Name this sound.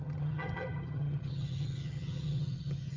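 spray can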